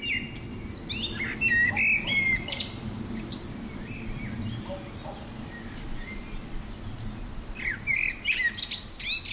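Several songbirds chirping and singing in short, quick phrases, busiest near the end, over a steady low rumble.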